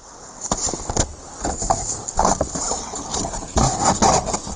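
Hands handling a DVD box set's packaging: rubbing and scraping, with scattered clicks and one sharper knock about halfway through.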